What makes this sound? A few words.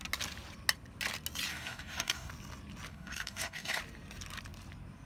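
spatula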